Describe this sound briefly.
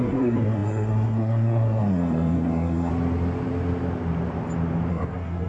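Motor traffic passing through a city intersection.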